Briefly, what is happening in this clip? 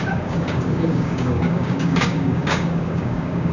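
Lecture-room tone: a steady low hum with about half a dozen short, light clicks and knocks scattered through it.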